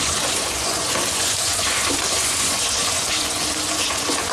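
Onions and tomatoes sizzling in hot oil in a metal kadai while a metal spoon stirs them, scraping and clinking against the pan, with one sharp clink near the end.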